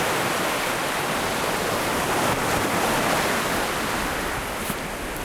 Content warning
I recorded this sound while walking to the firth of forth in Scotland near the town of Kirkcaldy. In the distance you can hear dogs barking.
seaside, waves, shore, beach, water, sea, coast, wave